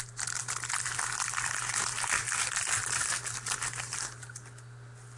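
Foil trading-card pack wrapper being opened and crinkled by hand: a dense run of crackling for about four and a half seconds, then it stops.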